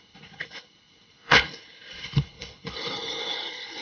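Tarot cards being handled: a sharp tap about one and a half seconds in, a softer one shortly after, then about a second of soft rustling as the deck is shuffled.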